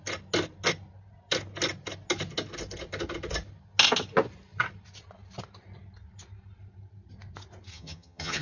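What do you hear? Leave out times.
Sharp clicks and taps of a key worked in a euro lock cylinder and small metal tools handled and set down on a wooden workbench.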